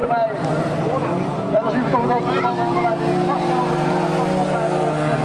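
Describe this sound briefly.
Engines of several stock-class autocross cars racing on a dirt track, overlapping and revving up and down as they accelerate and lift for the corners.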